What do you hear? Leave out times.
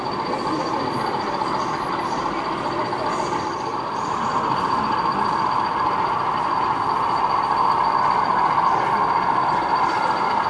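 Sound-fitted OO gauge model diesel locomotive's engine sound running steadily through its speaker, with a thin high whine held through most of it.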